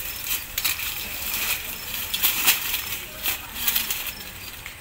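Pigs feeding on leafy branches in dry leaf litter: irregular crunching and rustling clicks as they chew and root.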